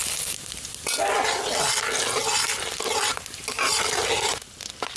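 Whole garam masala spices, bay leaves and dried red chillies among them, sizzling in hot mustard oil in an aluminium karahi as the tempering (phoron) is fried, stirred with a metal spatula that clicks against the pan. The sizzle dies down near the end.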